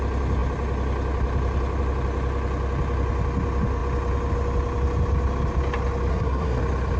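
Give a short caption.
Sonalika 42 DI RX tractor's diesel engine running steadily under load while its hydraulics tip up the loaded trolley.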